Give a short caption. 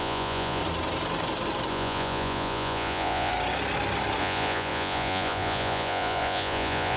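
Forklift engine running under load while wrecked car bodies crunch and crack as the crushed car is pressed onto the scrap stack.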